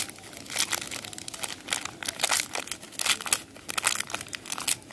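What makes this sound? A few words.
candy wrapper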